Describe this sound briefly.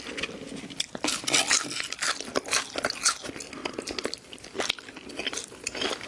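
Close-miked eating sounds of crispy fried food (chicken nuggets and fries): bites and chewing with dense, irregular crunching and crackling.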